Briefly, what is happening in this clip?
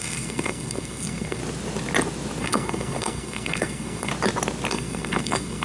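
A person biting into and chewing a Twinkie, a soft sponge cake with cream filling, up close.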